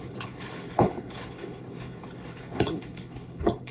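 Sharp clinks of a glass cup and metal straw being handled: one loud knock about a second in, then two lighter ones near the end.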